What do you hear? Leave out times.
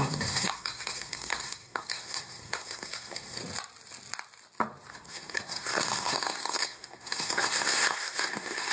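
Packaging being unwrapped by hand: paper, a cardboard box and bubble wrap rustling and crinkling in irregular spells, with small crackles and clicks.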